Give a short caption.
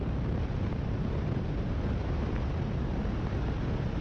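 Cruiser motorcycle riding at road speed: wind rushing over the microphone over a steady deep rumble of engine and road.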